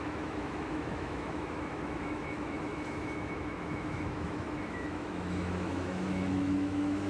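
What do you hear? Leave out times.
ES2G electric multiple unit running: a steady rumble with a low hum.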